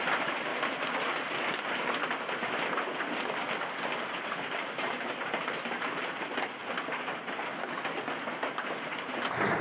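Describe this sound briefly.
Hail and rain pelting down in a dense, steady patter.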